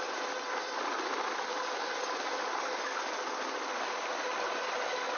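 Union Pacific freight train of tank cars and covered hoppers rolling past, a loud, steady rattling noise of wheels and car bodies on the rails, with a faint steady whine.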